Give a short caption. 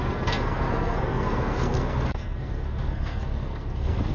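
Heavy tow truck's diesel engine idling steadily.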